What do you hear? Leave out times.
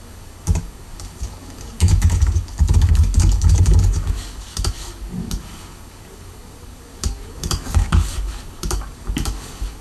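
Typing on a computer keyboard with mouse clicks: irregular scattered keystrokes and clicks as a web address is entered and formatted.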